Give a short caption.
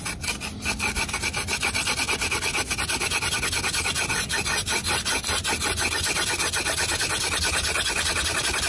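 Hand drill spindle, a velvetleaf host spindle in a thistle-stem coupler, spun rapidly back and forth by hand so that its tip grinds against the wooden hearth board: a steady, fast rubbing and rasping of wood on wood as it works up heat and char dust toward an ember.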